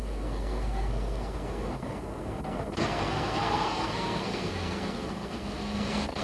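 Distant road traffic as a steady wash of noise over a constant low hum. About two and a half seconds in, the noise turns brighter and fuller.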